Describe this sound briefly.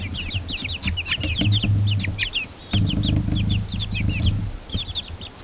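Baby chicks peeping.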